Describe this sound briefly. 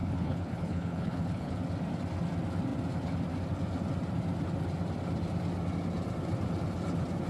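GAM mini combine harvester at work cutting and threshing standing paddy: its four-cylinder engine runs steadily under load with the constant clatter of the machine.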